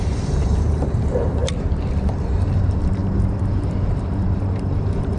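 Wind buffeting the microphone: a steady low rumble, with one sharp click a little under one and a half seconds in.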